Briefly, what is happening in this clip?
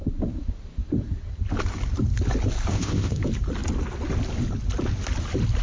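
Water splashing and slapping against a plastic fishing kayak, with knocks on the hull, while a hooked bass is fought and thrashes at the surface. A steady low rumble of wind on the microphone runs underneath.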